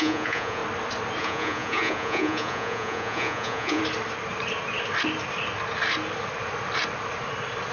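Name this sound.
knife cutting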